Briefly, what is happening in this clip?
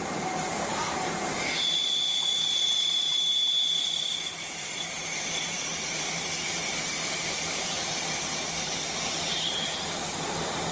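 CNC turret lathe drilling and boring a brass workpiece under flooding coolant: a steady hiss of coolant spray and cutting.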